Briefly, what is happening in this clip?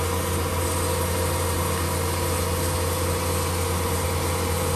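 Small benchtop metal lathe running with a steady hum while sandpaper is held against the spinning tungsten piece to finish it.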